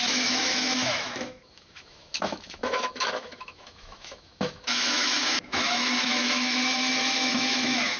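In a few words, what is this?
electric screwdriver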